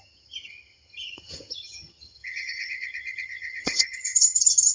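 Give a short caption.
Garden birds chirping and calling through a tablet's speaker.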